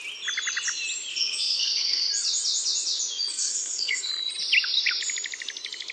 Unnamed Road, Flaxieu, France - Bords du Séran avril 1998
Marais de Lavours Bugey
Tascam DAP-1 Micro Télingua, Samplitude 5.1
24 April 1988, 10:00